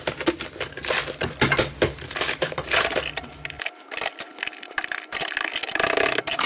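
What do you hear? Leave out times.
Hands kneading and squeezing slime.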